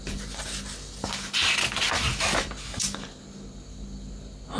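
Pages of a paper booklet being turned by hand: a paper rustle about one and a half seconds in, then a sharp flick of a page at about three seconds.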